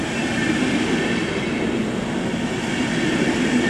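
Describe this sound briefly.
Deutsche Bahn Intercity train passing through a station at speed.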